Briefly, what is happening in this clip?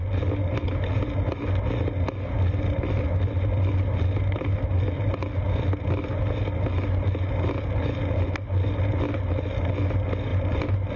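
Steady, loud low rumble of wind and road vibration on a seat-post-mounted GoPro Hero 2 while a bicycle rolls along pavement.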